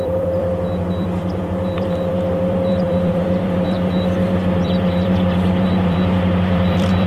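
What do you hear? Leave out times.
Distant diesel freight locomotives, EMD SD70MACs with 710 engines, making a steady low engine drone with a fine even throb that grows slowly louder as the train approaches. A steady higher tone sits over the drone.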